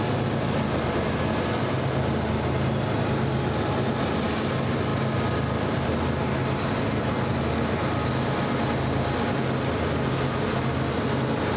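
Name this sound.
freight train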